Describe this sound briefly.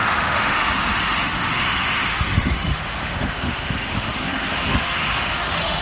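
Gulfstream G550's twin Rolls-Royce BR710 turbofans on landing approach.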